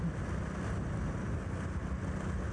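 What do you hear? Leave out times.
Motorcycle engine running steadily while the bike is ridden along a road.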